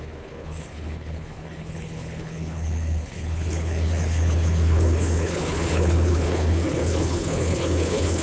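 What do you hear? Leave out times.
Diesel railbus train passing over a level crossing.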